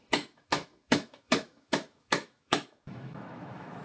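A quick, even series of seven sharp smacks, about two and a half a second, each dying away at once; then a steady low hum near the end.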